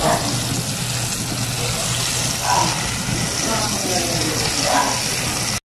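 Breaded chicken pieces deep-frying in a pot of hot oil, a steady sizzle.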